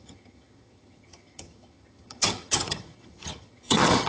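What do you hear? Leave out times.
Irregular clunks, knocks and clinks of steel 4L60E transmission parts (clutch drums, plates and case) being handled and set down on a steel workbench, a few of them louder than the rest, with a faint steady hum underneath.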